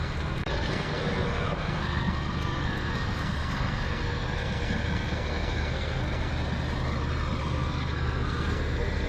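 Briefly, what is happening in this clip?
A mechanised fishing boat's inboard diesel engine running steadily, a loud low hum.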